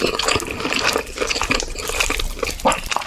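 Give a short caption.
Close-miked eating sounds: biting and tearing into a seared bone-in tomahawk steak and chewing.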